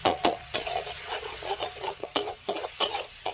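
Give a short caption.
A spatula scraping and clanking against a wok as eggs are stir-fried, with constant sizzling from the hot pan. The strokes come in quick, irregular clatters.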